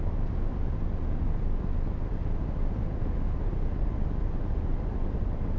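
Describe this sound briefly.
Steady low rumbling noise without any distinct tone or event, the sound of wind buffeting the microphone.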